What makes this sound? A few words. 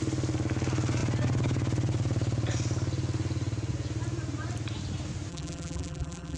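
vehicle engine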